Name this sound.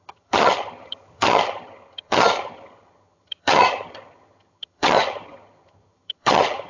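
pistol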